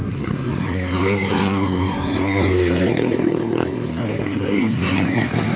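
Trail motorcycle engine revving hard under load on a steep rocky climb, the pitch rising and falling as the throttle is worked, with a few knocks from the bike over the rocks.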